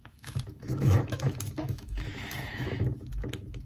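Square origami paper being folded and creased by hand against a hard tabletop: irregular light taps and paper rustles, with a longer rustle about two to three seconds in.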